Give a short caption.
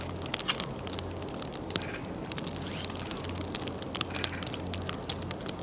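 Small gas canister stove burning with a steady low roar under a dense scatter of small sharp ticks and crackles.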